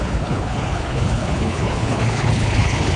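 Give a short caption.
Street traffic: motorbikes and cars running past at close range, their engine noise swelling and fading several times over a steady low rumble.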